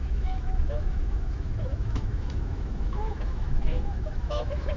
Dumfries, UK - whooper swan call soundscape ...
whooper swan call soundscape ... xlr sass to Zoom h5 ... bird calls from ... curlew ... shoveler ... wigeon ... barnacle geese ... mallard ... lapwing ... unattended time edited extended recording ...